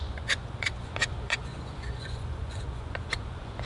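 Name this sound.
clicks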